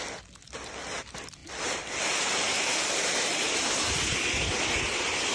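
A plastic sled scraping and hissing as it slides over snow. A few crunches come first, then a steady rushing noise sets in about two seconds in.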